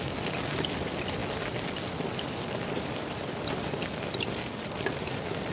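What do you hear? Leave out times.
Rain falling on a garden pond: a steady hiss with many sharp drip-like ticks of drops striking the water surface.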